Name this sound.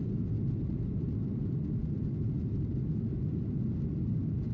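jet engine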